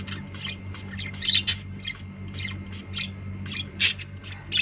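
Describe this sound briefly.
Pet parakeets giving many short, sharp squawks at an irregular pace, a few much louder than the rest, over a steady low hum.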